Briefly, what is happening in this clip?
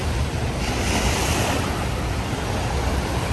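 Small waves washing onto a sandy beach, with wind rumbling on the microphone.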